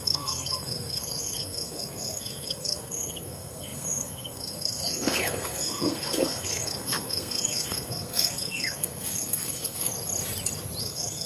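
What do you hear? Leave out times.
Insect chorus.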